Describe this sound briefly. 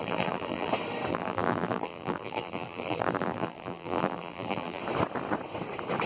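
Moving passenger train heard from inside at an open window: the steady running noise of the carriage, with wind buffeting the microphone in uneven gusts.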